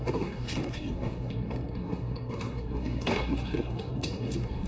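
Crunching on Takis rolled tortilla chips: irregular crisp clicks of chewing, with one sharper crack about three seconds in.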